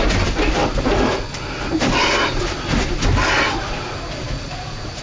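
Fast martial-arts hand movements: a quick run of slaps and knocks, then two hissing swishes with sharp knocks, about two and three and a half seconds in.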